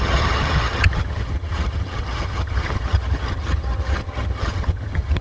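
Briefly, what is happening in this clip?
Typhoon wind and heavy rain blowing hard, with wind buffeting the microphone.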